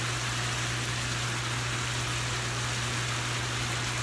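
Diced chicken sizzling steadily as it fries in a skillet, with a steady low hum underneath.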